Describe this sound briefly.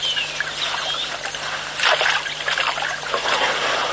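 Water and mud splashing and sloshing in a shallow muddy pool as an African elephant and its calf move and pour water about in it. It comes in irregular bursts.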